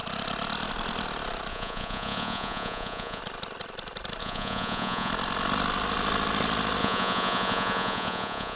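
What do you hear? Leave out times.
Hoglet model V-twin petrol engine running, its speed rising and falling several times as its carburettor is adjusted by hand.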